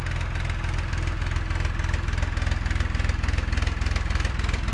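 Narrowboat's diesel engine running steadily, with a low, fast, even beat.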